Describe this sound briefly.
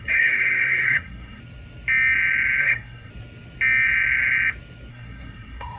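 Sage EAS ENDEC sending an Emergency Alert System SAME header.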